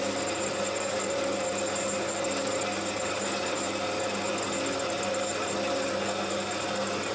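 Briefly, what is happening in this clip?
A Rong Fu 4x6 horizontal metal-cutting bandsaw, fitted with a new bimetal blade, runs steadily while cutting a metal rod clamped in its vise, with a steady whine over its motor hum.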